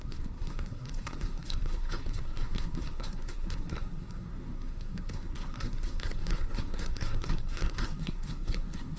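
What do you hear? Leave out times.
Small screwdriver turning little screws into plastic standoffs to fasten a circuit board: rapid, irregular clicking and ticking, with a steady low hum underneath.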